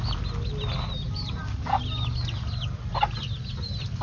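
Chickens clucking, with many short, high chirps throughout and a few louder calls about two and three seconds in, over a steady low rumble.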